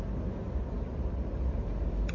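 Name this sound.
rumble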